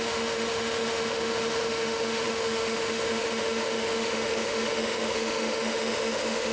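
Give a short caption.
KitchenAid Heavy Duty stand mixer running with a steady, even motor hum, its wire whisk beating egg whites into meringue while caster sugar is added.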